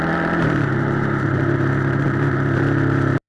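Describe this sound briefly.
Ducati Monster 696's air-cooled L-twin engine running steadily while riding, heard close up, with its pitch rising now and then as it accelerates.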